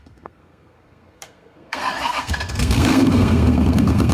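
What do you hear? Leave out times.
Chrysler 440 big-block V8 with a cross-ram intake and a .760-inch-lift cam being started on an engine run stand.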